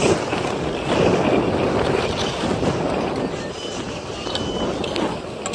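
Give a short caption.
Wind rushing over the phone's microphone and skis sliding over packed snow while skiing, with people's voices in the background.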